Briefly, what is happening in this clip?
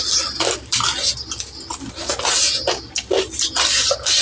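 Close-up chewing and lip-smacking of a mouthful of rice and chicken curry eaten by hand.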